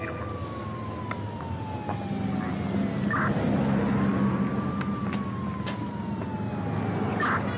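A siren wailing in two slow rises and falls, over a steady background of street noise.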